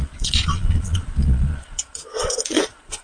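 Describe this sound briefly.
Close-miked crunching and chewing of candy-coated chocolate beans.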